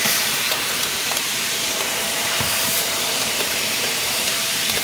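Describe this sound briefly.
Upright vacuum cleaner running steadily, with a constant motor whine over the rush of suction, vacuuming a heavily soiled, debris-strewn carpet. A few short knocks and rattles break in.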